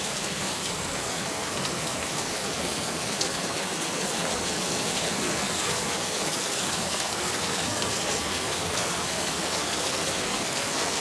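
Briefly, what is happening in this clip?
Heavy rain pouring steadily.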